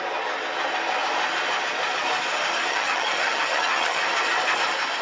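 A 1-inch twist drill bit boring into a spinning wooden pepper mill body on a lathe: a loud, steady grinding of the bit cutting wood, which stops abruptly near the end.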